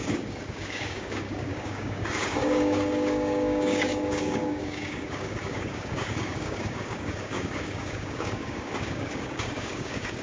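Vertical form-fill-seal chips packaging machine running, a steady mechanical noise with a low hum and irregular clicks and knocks as the bags are sealed and dropped. For about two seconds near the middle, a steady horn-like tone sounds over it.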